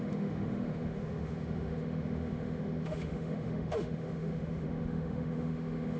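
Engine idling steadily, with a short sharp sound falling in pitch about three and a half seconds in, as a long breaker bar is worked on the bolts.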